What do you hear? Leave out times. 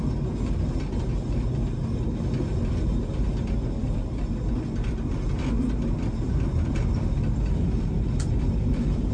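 Narrow-gauge (762 mm) train running, a steady low rumble heard from the cab.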